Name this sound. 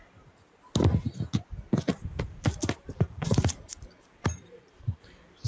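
computer clicks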